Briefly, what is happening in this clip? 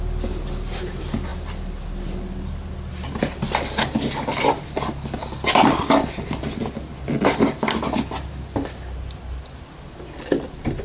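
Cardboard shipping box being handled and turned over on a desk, giving irregular knocks and scrapes.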